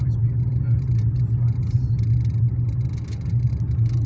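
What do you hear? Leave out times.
Steady low road drone of a car heard from inside the cabin while driving: engine and tyre noise at an even level.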